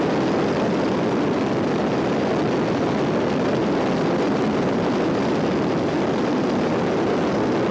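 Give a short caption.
Boeing Stearman biplane in cruising flight, heard from the open cockpit: the steady drone of its radial engine and propeller mixed with the rush of the slipstream, unchanging throughout.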